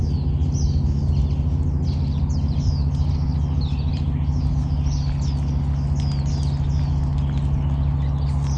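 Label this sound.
bird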